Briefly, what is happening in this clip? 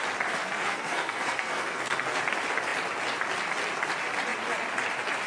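A large hall of delegates applauding at length.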